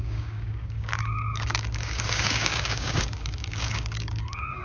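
A plastic bag crinkling and a metal spoon crunching into coarse aquarium gravel as it scoops, louder for a second or so in the middle.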